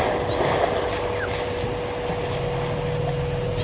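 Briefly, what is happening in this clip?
African bush elephants splashing and sloshing in a waterhole.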